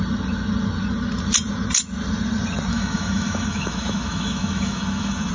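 Two sharp clicks about half a second apart, about one and a half seconds in, over a steady low hum.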